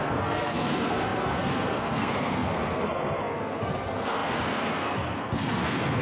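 Indoor volleyball rally in a sports hall: a few sharp hits of the ball, with brief high squeaks of shoes on the court, over loud steady hall noise.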